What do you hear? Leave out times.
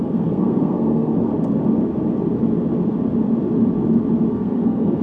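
Car driving along a road, heard from inside the cabin.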